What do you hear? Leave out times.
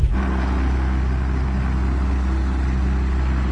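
Two short knocks.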